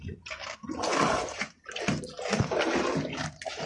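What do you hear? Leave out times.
Milk squirting from a goat's teats into a plastic bucket of frothy milk during hand milking.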